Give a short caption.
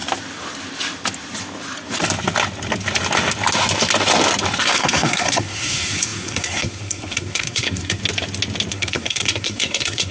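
Campfire embers crackling with sharp metallic clinks as a steel rod is poked and scraped through the glowing coals.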